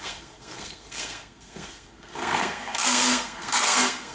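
Mark's Bottle Washer starting up, its pump running and spraying water in a pulsing rhythm: faint pulses at first, then from about two seconds in, loud surges of rushing water about every 0.7 s, each with a low hum.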